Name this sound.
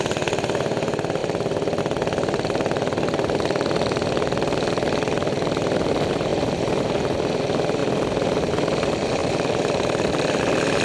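minibike engine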